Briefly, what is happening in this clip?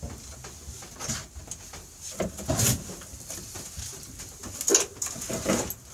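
Irregular metal clunks and knocks as a 1995 Polaris Indy 600 XLT snowmobile engine is rocked and wiggled forward off its rear mounting studs in the chassis.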